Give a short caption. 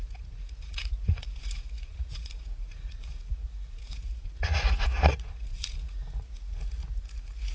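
Footsteps crunching over dry pine needles, twigs and brush while hiking, over a low rumble.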